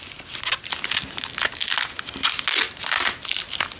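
Plastic bubble wrap crinkling and rustling as it is pulled open by hand, in irregular crackling bursts that grow louder about halfway through.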